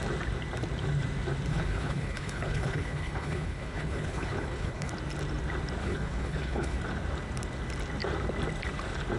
Eferdinger Str., Linz, Austria - 3 sound layers under the bridge - thumping trams, speedboats underwater, creaking moorings
The sound under the Nieblungen bridge can be spectacular. Trams thump and roar as their weight makes the whole structure reverberate and cars rock over the joints in particular spots. But it's not only what can be heard with human ears. Contact mics pick up the creaks and strains in metal mooring ropes that hold landing stages and large riverboats to the shore. And hydrophones can listen into the sound of tourist speedboats from underwater as they zip past. This latter is a loud, persistent (it never completely disappears), cutting whine, an intensely irritating drilling in your ear - real underwater sonic pollution. It can't be much fun being a fish in this part of the river. The recording mixes all these layers together. They were recorded simultaneously in sync.
11 September 2020, ~13:00